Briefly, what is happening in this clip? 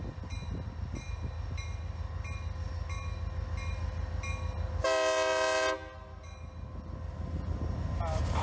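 Florida East Coast Railroad diesel locomotive sounding its horn for a grade crossing in the long, long, short, long pattern. Under the blasts the diesel's low rumble grows steadily louder as the train approaches.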